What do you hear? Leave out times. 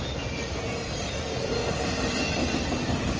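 Freight train of empty flat cars rolling past: a steady rumble of steel wheels on the rails.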